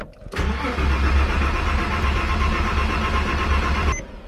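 Porsche 997 Carrera 4S 3.8-litre flat-six turned over on the starter for about three and a half seconds without firing, then cut off abruptly, after a short click. The fuel pump fuse is pulled, so the engine only cranks, circulating the fresh oil after an oil change.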